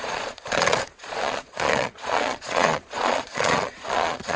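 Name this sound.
pocket chainsaw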